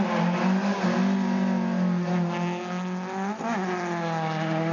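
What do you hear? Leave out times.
Rally car engines revving hard and rising and falling through the gears as cars pass on a gravel stage.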